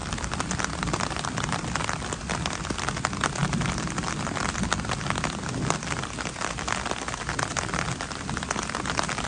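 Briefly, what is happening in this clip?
Thunderstorm.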